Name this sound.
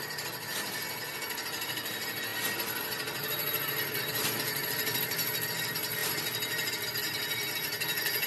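punch press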